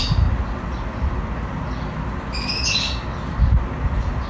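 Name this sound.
bird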